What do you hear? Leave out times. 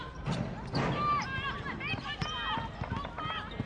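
Women footballers shouting and calling to one another across the pitch, with a few dull thuds of the ball being kicked.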